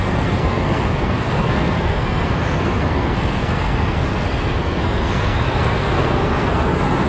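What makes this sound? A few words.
tram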